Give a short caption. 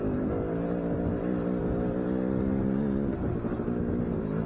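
Dirt bike engine with a freshly rebuilt top end, still in its break-in hours, running continuously as the bike climbs a rocky trail. Its pitch rises and falls with the throttle.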